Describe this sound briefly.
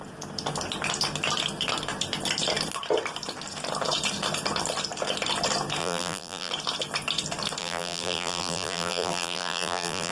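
Raw yeast-dough doughnuts sizzling in hot oil in a frying pan, a steady frying hiss with a dense crackle, as more pieces are laid into the oil.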